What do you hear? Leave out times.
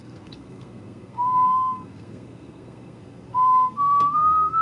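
A person whistling a slow tune in four short phrases: one held note, a run of notes stepping up, a run stepping back down, and a last note sliding downward.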